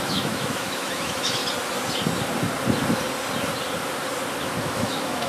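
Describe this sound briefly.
Honey bee swarm buzzing around a hive box, a steady hum of many bees.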